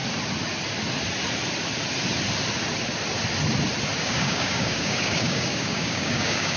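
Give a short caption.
Ocean surf washing and breaking in steady surges, with wind buffeting the microphone.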